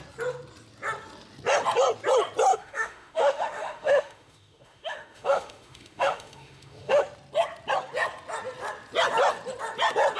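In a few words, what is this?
dog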